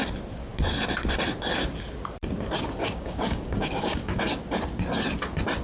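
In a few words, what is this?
pencil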